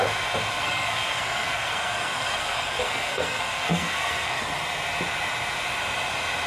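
Electric heat gun running steadily, a constant rush of blown air, used to warm vinyl tint film so its bottom edge sets onto the lens.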